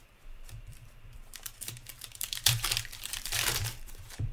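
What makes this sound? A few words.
card pack wrapper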